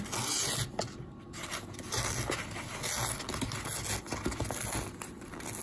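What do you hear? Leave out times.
Crinkling and tearing of the plastic seasoning packets and lid of an instant ramen cup as they are handled and pulled open, in two long stretches of dense crackle with a pause between.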